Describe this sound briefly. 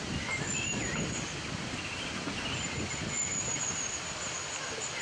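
Small birds chirping, with a high chirp repeated in quick runs.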